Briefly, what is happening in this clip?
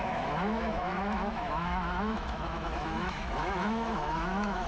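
125 cc two-stroke motocross bike engine revving hard, its pitch rising and falling again and again as the throttle is opened and shut and the gears change.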